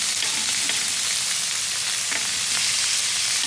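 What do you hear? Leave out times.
Marinated chicken pieces sizzling on a hot grill grate: a steady hiss with scattered small crackling pops.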